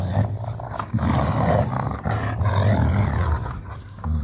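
German Shepherd and Rottweiler growling in a tug-of-war over a tyre: a deep, continuous pulsing growl, loudest in the middle and weakening in the last second.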